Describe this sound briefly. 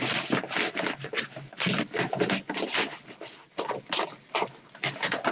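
Irregular crinkling and rustling of blind-bag packets being handled by hand while someone feels through them to pick some out.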